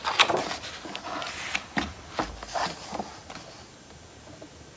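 A page of a hardcover picture book being turned by hand: a quick paper swish and rustling with a few soft taps as the book is settled flat, loudest at the start and dying away after about three seconds.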